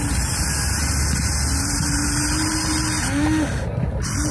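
Small electric motors of a Huina 1593 RC excavator whining as the arm and bucket dig into dirt, the whine rising briefly in pitch near the end, over a steady low rumble.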